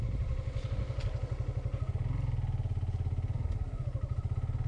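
Motorcycle engine running steadily at low speed, a low, even, rapid pulsing beat.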